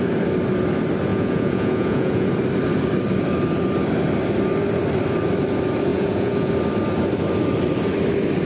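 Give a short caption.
Indian Railways electric locomotive pulling out at low speed: a steady rumble of its machinery and wheels with a faint hum.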